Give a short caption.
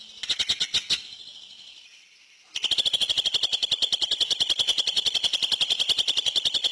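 Cucak ijo (green leafbird) singing.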